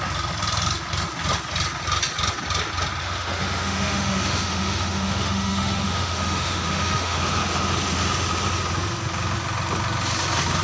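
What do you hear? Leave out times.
Tractor engine running steadily in the distance, with a steady whine above its hum.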